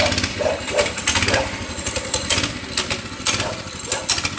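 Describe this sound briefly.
Baja Warrior 200cc minibike's single-cylinder four-stroke engine running as it is ridden up close, with a quick, uneven popping exhaust beat over a steady low drone.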